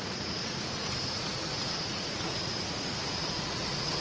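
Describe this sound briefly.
Heavy rain falling steadily on standing water, with a steady high-pitched insect trill running through it.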